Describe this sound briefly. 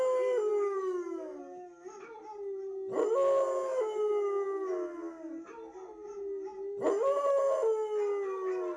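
Basset hound howling over and over, about seven long howls. Each begins sharply, rises briefly.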